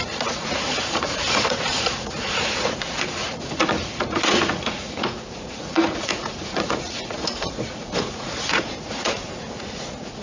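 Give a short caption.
Cloth wiping and rubbing over the plastic and glass of an all-in-one printer, with irregular clicks and knocks as its plastic parts are handled.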